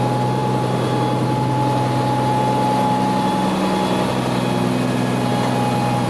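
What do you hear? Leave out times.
1986 Freightliner C112 dump truck's diesel engine running.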